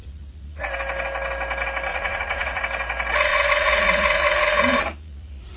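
T-Motor brushless drone motor spinning under power with no propeller, giving a steady buzzing whine. It steps up louder a little after three seconds in and stops about five seconds in. The sound is rough, the sign of bad bearings in a brand-new motor.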